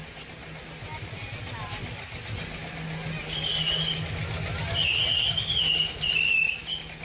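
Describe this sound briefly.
Fairground ride machinery running with a low, pulsing hum.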